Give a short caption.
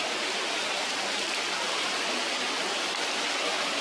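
Steady hiss of light drizzle falling, with a few faint ticks.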